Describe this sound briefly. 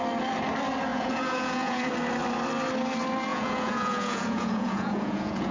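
Several IndyCars' 2.2-litre twin-turbo V6 engines running hard, their overlapping notes sliding down and back up as the cars slow, shift and accelerate past through the bends.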